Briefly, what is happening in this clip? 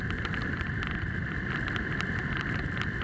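Steady driving noise of a vehicle on the move: engine and tyre drone with some wind on the microphone, heard from a camera mounted on the vehicle.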